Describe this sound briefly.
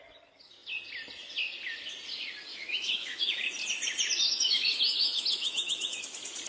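Songbirds singing.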